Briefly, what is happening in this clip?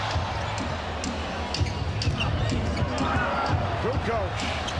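Basketball game sound from an arena broadcast: a steady crowd din with a ball dribbling on the hardwood and short sneaker squeaks.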